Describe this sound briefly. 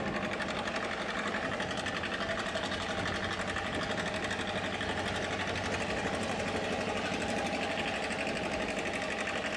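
Antique John Deere two-cylinder tractor engine running steadily under load while pulling a weight-transfer sled, with an even, rapid exhaust rhythm.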